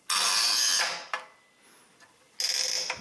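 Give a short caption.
Metal stylus turning the toothed dials of a 1924 Quixsum Fractional Adding Machine back to zero, one dial at a time.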